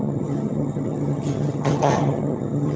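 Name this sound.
knock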